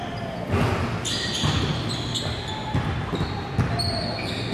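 Basketballs bouncing on an indoor court: irregular thuds with short high squeaks, echoing in a large gym hall.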